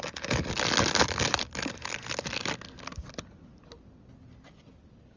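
Cellophane wrapper from a pack of trading cards crinkling as it is handled and crumpled, stopping about three and a half seconds in; after that, quiet but for a single light tap.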